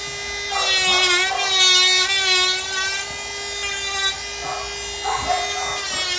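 Handheld electric pet nail grinder running with a steady hum at an English bulldog's paw, its pitch bending now and then as it works the nails. A high wavering whine rises and falls over it, twice.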